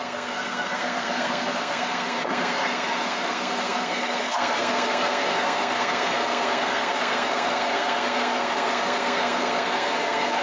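Honda Accord's four-cylinder engine idling steadily just after being started, running with the new radiator in while the cooling system is checked for leaks and topped up. Two short clicks come about two and a half and four and a half seconds in.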